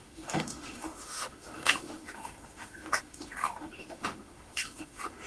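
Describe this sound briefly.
A person eating by hand: wet chewing and lip smacks with many irregular sharp clicks, and fingers working through rice.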